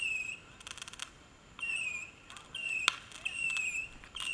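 Night insects chirping in short, evenly repeated calls about once a second. A quick crackle comes about a second in and a single sharp pop about three seconds in, typical of fireworks going off.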